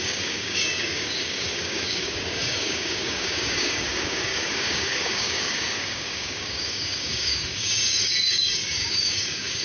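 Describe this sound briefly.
Freight train cars rolling past on steel wheels.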